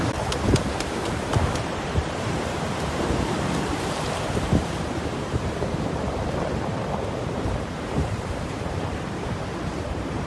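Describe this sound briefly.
Ocean surf breaking and churning against a rocky shore.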